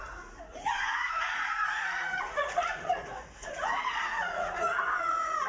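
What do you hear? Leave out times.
A group of young people shrieking and yelling together, several high voices in long cries that slide downward in pitch, mixed with laughter.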